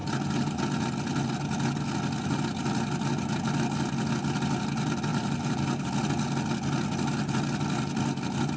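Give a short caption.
Mud racing truck's engine idling loudly and steadily, with no big revs.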